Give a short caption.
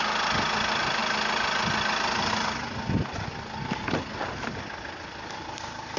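Iveco Daily's 2.3-litre turbo-diesel idling steadily, heard close-up in the open engine bay.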